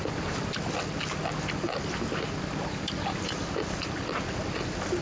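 Close-up mouth sounds of a person chewing a mouthful of raw beef: irregular wet smacks and clicks, several a second.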